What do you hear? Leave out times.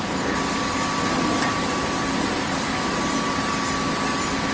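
TCM horizontal hydraulic baler running: a steady machine hum with a fainter, higher steady whine over it.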